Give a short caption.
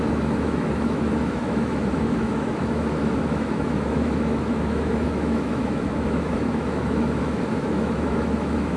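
Bard 2.5-ton wall-hung heat pump running steadily in heat mode: an even, deep mechanical hum with a steady tone above it.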